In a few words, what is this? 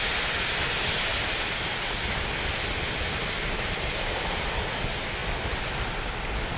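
outdoor ambience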